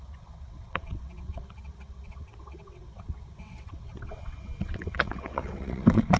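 Muffled underwater sound recorded through an iPhone held below the surface: a low, steady rumble of moving water with scattered clicks, growing into a louder run of clicks and knocks near the end.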